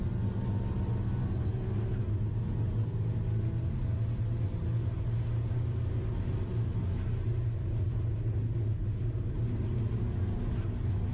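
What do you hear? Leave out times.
Daihatsu Charade GTti's 993cc turbocharged three-cylinder engine under hard acceleration, heard from inside the race car's cabin.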